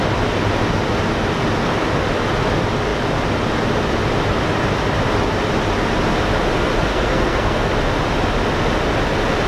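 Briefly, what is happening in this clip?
Inside a B-17 bomber in flight: its four Wright R-1820 Cyclone radial engines droning, heard in the fuselage as a loud, steady wash of noise with a low hum beneath.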